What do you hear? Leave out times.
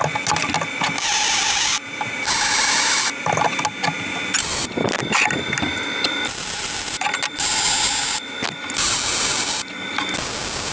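MIG welder laying a series of short tack welds on steel tubing.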